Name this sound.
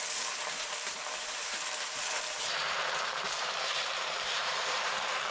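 frying food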